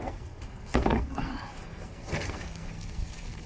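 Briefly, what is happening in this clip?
Netted fresh-cut Christmas tree being dragged across a pickup truck bed, its branches and netting scraping and rustling in a series of pulls.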